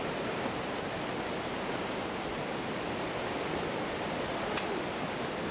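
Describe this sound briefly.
Heavy rain falling steadily, a dense even hiss.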